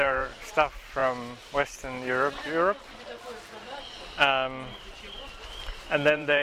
conversation with Andres Kurg about history and trajectory of Baltijaam market
Tallinn, Estonia, 21 April 2008